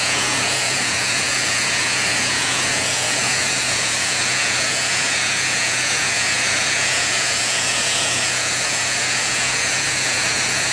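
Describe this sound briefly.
High-pressure water jet at 500 bar blasting against stainless steel pipe: a loud, steady hiss of spray over an even low hum from the jetting pump.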